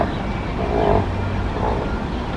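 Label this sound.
animal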